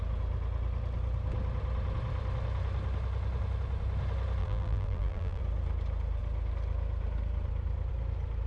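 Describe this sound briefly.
Ford County 4000 Four tractor's 3.3-litre three-cylinder diesel engine running steadily while pulling a mounted two-furrow plough.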